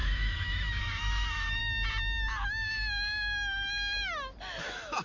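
A woman's long, high-pitched scream of terror, held for about four and a half seconds and sliding down in pitch as it ends, followed by a few short sliding cries near the end.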